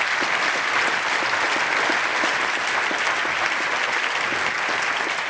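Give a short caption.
A large audience applauding, a loud, dense, steady clapping.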